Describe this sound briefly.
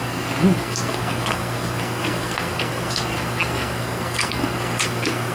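Close-up eating sounds of people chewing octopus and shrimp by hand, with irregular wet mouth clicks and smacks, over a steady low hum.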